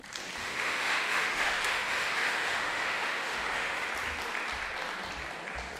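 Audience applauding, building up over the first second and tapering off near the end.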